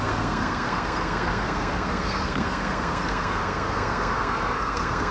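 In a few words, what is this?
traffic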